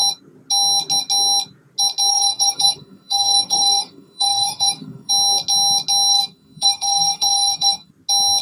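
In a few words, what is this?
speaker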